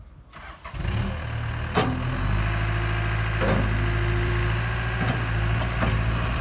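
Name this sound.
backhoe engine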